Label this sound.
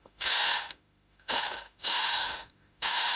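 dog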